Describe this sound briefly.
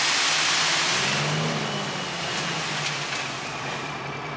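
Diesel dump truck's engine running and revving up several times as the truck moves into place and raises its bed.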